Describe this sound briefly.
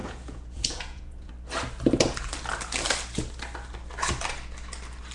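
Cardboard trading-card box being handled and pried open by hand.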